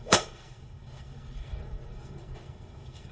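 Golf club striking a teed ball off a driving-range mat: one sharp crack about three quarters of half a second in.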